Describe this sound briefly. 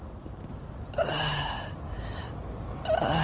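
A man retching and heaving over a bowl, deliberately making himself vomit: a short heave.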